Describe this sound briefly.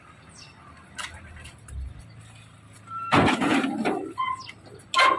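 Sliding bolt latch on a sheet-metal gate being worked open.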